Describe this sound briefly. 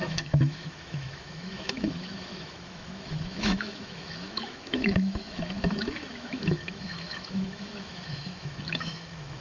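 Muffled underwater sound picked up through a sealed plastic Tupperware camera housing.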